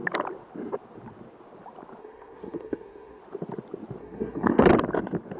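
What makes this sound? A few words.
water splashing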